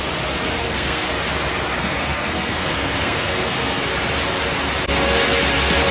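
Steady rush of Rupse Falls, a tall mountain waterfall crashing down onto rocks. A little before the end the sound steps up in level.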